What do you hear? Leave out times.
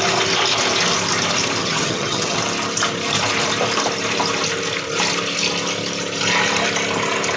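Water running from a tap to fill a container.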